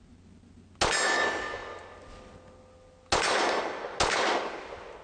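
Three 9mm pistol shots from a Caracal Enhanced F, the first alone and the last two about a second apart, each with a long echoing tail. The first shot is followed by a steel target ringing; the last two were misses.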